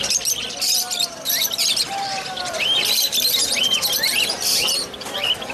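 A crowd of caged finches and parakeets chirping over each other. Many short high calls overlap continuously, some rising and falling in little arches.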